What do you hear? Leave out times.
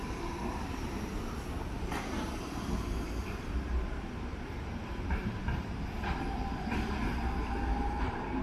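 City street traffic dominated by trams: a steady low rumble of trams and cars on the road.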